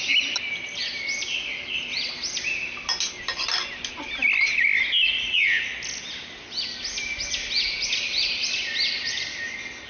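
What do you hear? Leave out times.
Birds chirping in repeated short bursts of quick rising notes, with a few sharp clinks.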